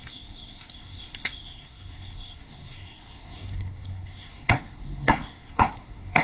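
A fixed-blade knife being driven down into the top of a short upright log to split it: six sharp wooden knocks about half a second apart, starting about four and a half seconds in.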